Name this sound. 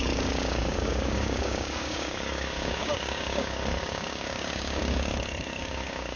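engine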